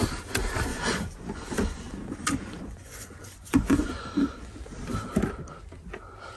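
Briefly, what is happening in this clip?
Hands rummaging around a car's seat and center console: soft rustling and shuffling with scattered knocks and clicks.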